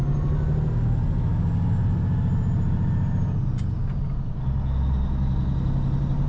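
Semi truck's diesel engine running steadily under way, a deep drone heard inside the cab, with one sharp click about three and a half seconds in.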